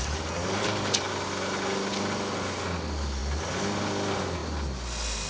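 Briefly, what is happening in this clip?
Škoda Fabia RS TDI rally car's turbodiesel engine running, heard from inside the cabin, its revs rising and falling repeatedly.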